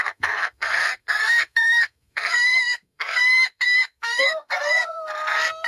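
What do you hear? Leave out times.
A hen cackling loudly.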